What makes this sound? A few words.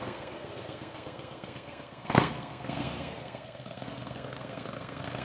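engine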